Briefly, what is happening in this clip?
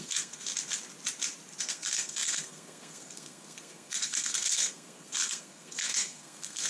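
Thunderclap v3 M magnetic 3x3 speedcube being turned fast: bursts of quick plastic clicking and clacking as the layers snap round.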